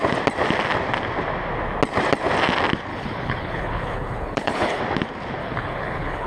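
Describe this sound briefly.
Fireworks display.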